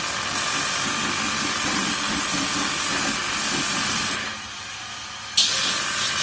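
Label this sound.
water hose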